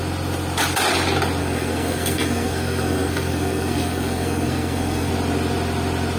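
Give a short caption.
Tractor engine running steadily, powering a forestry trailer's hydraulic log crane, with a few sudden heavy knocks and clunks as eucalyptus logs are set down in the trailer's steel bunk.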